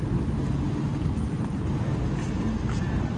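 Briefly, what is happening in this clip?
City street ambience: a steady low rumble of traffic, with wind buffeting the microphone.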